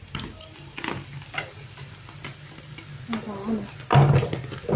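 Strips of fish cake frying in a pan, stirred with a utensil that clicks and scrapes against the pan, with a loud knock about four seconds in.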